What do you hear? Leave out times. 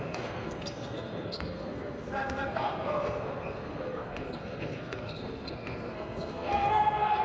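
Live basketball game sound in a large arena.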